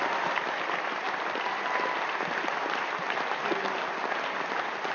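Theatre audience and cast applauding: dense, steady clapping that holds at an even level.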